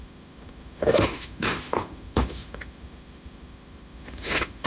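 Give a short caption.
Black paper inner sleeves of vinyl LPs being handled: a few light taps and crisp rustles.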